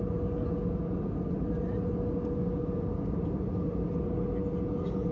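Airbus A321 cabin noise in cruise: a steady rush of airflow and engine drone with a constant low hum, heard from a window seat inside the cabin.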